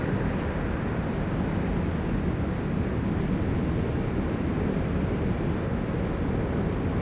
ambience shore village
Ambience. Some seabirds, the shore and a distant road with a passing truck and motorbikes. Captured on a hill nearby coast and village with zoom H4n. Normalized/render in Reaper.
field-recording, coast, ambience, traffic